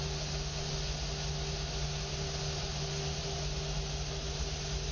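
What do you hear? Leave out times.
Airbus A340's four turbofan engines running at low taxi thrust as the airliner rolls past: a loud, steady hiss with two steady low humming tones that hold unchanged throughout.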